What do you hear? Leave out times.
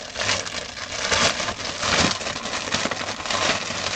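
Plastic packaging bag of a cross stitch kit being opened and handled: continuous crinkling and rustling with many small irregular crackles.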